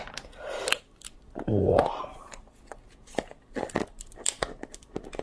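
Cooked king crab leg shell being cracked and pulled apart by hand: a run of irregular sharp cracks and crunching snaps, with a short vocal sound about one and a half seconds in.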